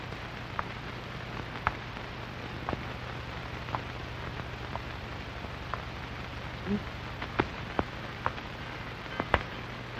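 Steady hiss with a low hum and scattered sharp clicks and pops, about one a second: the surface noise of an old film soundtrack with nothing else playing.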